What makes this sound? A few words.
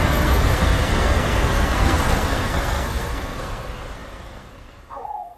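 traffic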